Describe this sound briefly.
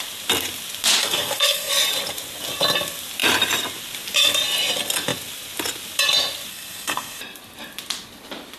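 Kitchen clatter.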